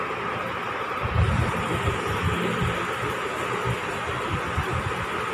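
Steady background hiss with a faint, steady high-pitched tone running through it, and soft, irregular low rumbles.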